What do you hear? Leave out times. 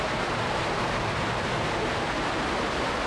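Shallow underground stream rushing steadily over rocks and a small cascade in a stone-lined tunnel.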